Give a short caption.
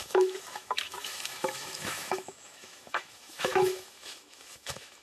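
A bundle of green bamboo poles knocking and clattering as it is hoisted onto a shoulder and carried.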